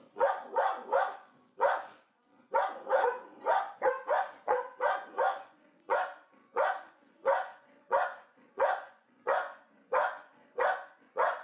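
Goldendoodle barking repeatedly at the television, sharp barks about two a second with one short break about two and a half seconds in.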